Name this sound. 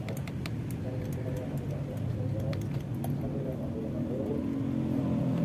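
motorcycle parts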